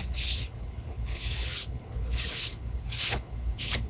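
Large hake brush swept across watercolour paper in short dry-brush strokes: a faint scratchy swish, about six strokes.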